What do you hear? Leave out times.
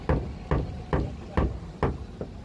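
Wood chisel being struck over and over to cut a carved design into wood.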